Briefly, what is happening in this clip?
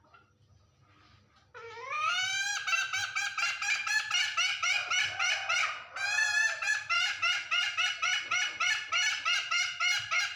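A hen's ngekek, the long, rapid cackling call that a hen gives to summon a rooster.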